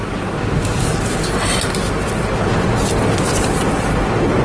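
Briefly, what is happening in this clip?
Small metallic clicks and taps of tweezers and a soldering iron tip against a power tool's circuit board, irregular and scattered, over a steady low hum.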